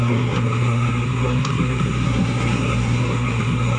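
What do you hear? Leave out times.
Sany SY55C mini excavator's diesel engine running steadily while the machine digs a drainage ditch, with a constant low hum and a thin steady whine above it.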